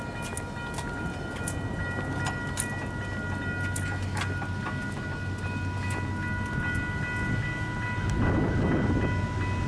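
Malfunctioning railroad crossing warning bell sounding as a continuous, steady ring, almost like a siren, instead of separate strokes. The uploader suspects a lightning strike damaged it. A low rumble grows louder near the end.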